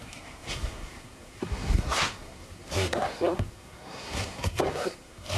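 Kitchen handling on a plastic cutting board: several knocks as things are set down, the loudest about two seconds in, then a knife cutting through a lemon onto the board.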